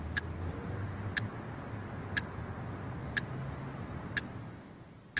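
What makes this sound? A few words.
clock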